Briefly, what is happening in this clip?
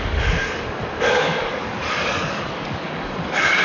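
A climber breathing hard with effort.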